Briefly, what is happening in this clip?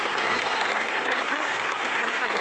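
Recorded applause with crowd cheering and a few whistles, played as a looped track.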